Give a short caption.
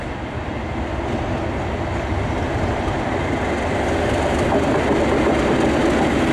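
A train passing.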